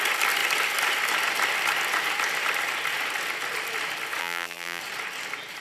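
Audience applauding, loud at first and dying away near the end.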